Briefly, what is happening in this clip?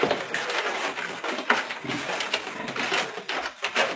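Sow and piglets moving about on loose wooden boards in a pen, making a busy run of short irregular scuffs and clicks.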